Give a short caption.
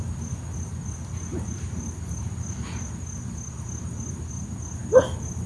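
Steady high-pitched chirring of insects over a low background rumble.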